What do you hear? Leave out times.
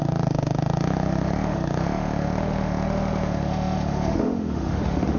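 Dirt bike engine heard up close from the rider's helmet camera, running loudly and revving up and down repeatedly while riding a rough dirt trail.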